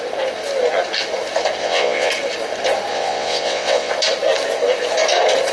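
Indistinct voices of people talking in the background, with a few short clicks or rustles.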